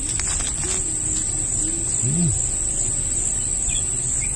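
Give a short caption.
Insects trilling in one steady, high-pitched continuous drone over a low background rumble.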